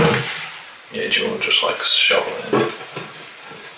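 Damp coco-fibre substrate tipped from a plastic tub into a glass terrarium: a thump as it first lands, then about two seconds of irregular knocks and rustles as it drops in and is pushed about.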